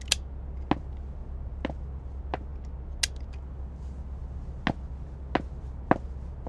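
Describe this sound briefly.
A dozen or so short, sharp taps and clicks at uneven intervals, over a faint steady low hum.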